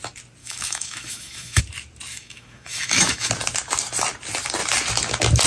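A small package of nail embellishments being handled, its packaging crinkling and rustling unevenly, with two sharper taps about one and a half and five and a half seconds in.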